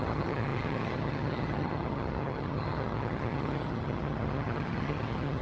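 Steady low engine rumble under an even rushing noise, from a motor superyacht's engines and propeller wash as it manoeuvres out of harbour.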